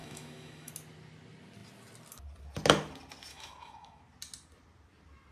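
Bench handling noises: a few light clicks of multimeter test probes and parts on a cutting mat, with one much louder knock just under three seconds in. A faint low hum comes in shortly before the knock.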